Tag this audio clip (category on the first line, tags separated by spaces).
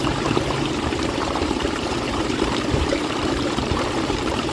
Sound effects > Natural elements and explosions
loop Phone-recording rapid rapids rushing water